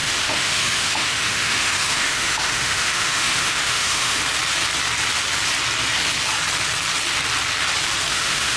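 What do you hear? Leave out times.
Cooked rice sizzling in a nonstick kadai as a spatula stirs it through the tamarind pulp, a steady frying hiss with the scrape of the stirring.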